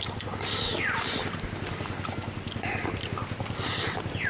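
Close-up eating sounds: chewing and moist mouth clicks as chicken and rice are eaten by hand. A sharp click stands out about half a second in. A falling whistle repeats in the background every couple of seconds.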